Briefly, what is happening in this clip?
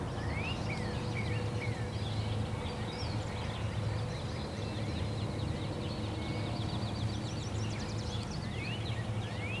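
Birds calling in the open.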